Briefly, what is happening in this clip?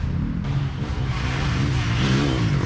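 Yamaha YZ250F four-stroke single-cylinder enduro bike engine under load, its revs rising and falling continually as the throttle is worked through the test.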